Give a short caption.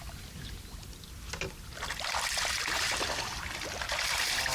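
A hooked herabuna (Japanese crucian carp) thrashing and splashing at the water's surface in repeated bursts while being played in. The fish is foul-hooked by the dorsal fin rather than hooked in the mouth.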